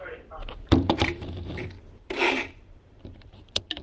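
Handling noise as the camera is picked up and moved: a sharp knock about a second in, rubbing and scraping through the middle, and another click near the end.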